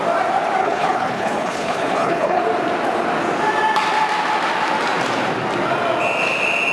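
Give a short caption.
Ice hockey game in a rink.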